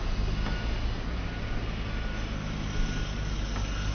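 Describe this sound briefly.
Heavy construction machinery engine running steadily with a constant low hum, under a wide noisy layer of work noise.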